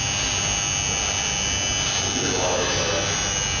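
Steady electrical hum with a thin high whine and hiss, with faint distant voices briefly past the middle.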